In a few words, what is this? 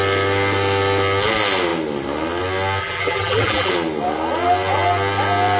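motorcycle engine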